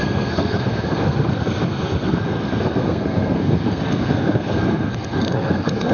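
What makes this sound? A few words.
wind noise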